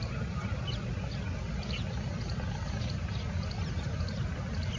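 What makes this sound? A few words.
birds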